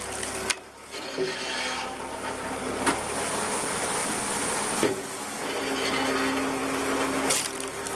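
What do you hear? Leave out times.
Homemade tractor-PTO hydraulic wood splitter running steadily, its engine-and-pump note changing in stretches as the ram works. Sharp cracks of hardwood rounds splitting against the wedge are heard several times.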